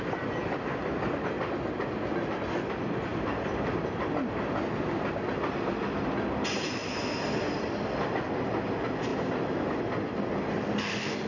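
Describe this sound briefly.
Freight train of tank cars rolling past, wheels clacking steadily over the rails.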